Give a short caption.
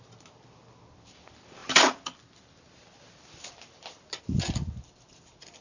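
Steel pointing trowel scraping and tapping as mortar is scooped and packed into a gap in brickwork: a string of short clicks and scrapes.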